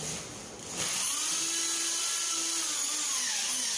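A handheld power tool starts about a second in and runs steadily for about three seconds: a motor whine with a hissy top. Its pitch sags slightly near the end.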